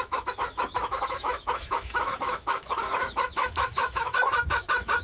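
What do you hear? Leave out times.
Mother hen clucking in quick, short repeated notes as she pecks at feed in a metal bowl, with sharp taps among the clucks.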